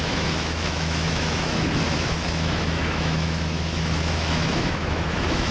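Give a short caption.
Heavy wind noise on a microphone mounted on the wing strut of an Ikarus C42 ultralight. Underneath it the engine and propeller run steadily at high power during takeoff and climb.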